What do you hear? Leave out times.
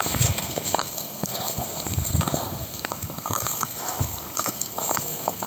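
A dog chewing and crunching raw beef brisket rib bones, an irregular run of wet bites and sharp cracks of bone.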